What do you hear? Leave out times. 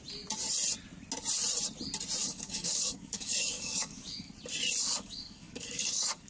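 Metal spatula scraping and stirring chicken curry in a stainless steel bowl.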